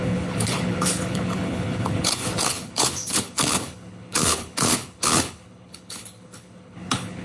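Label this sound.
clicks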